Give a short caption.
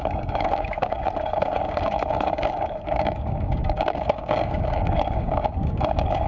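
Downhill mountain bike setting off and rolling fast down a dirt and stone trail: knobby tyres rumbling over the ground, the bike rattling constantly, and a steady loud buzz.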